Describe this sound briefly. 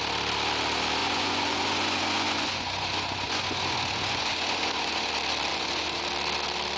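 Motorcycle engine pulling at road speed, its pitch climbing.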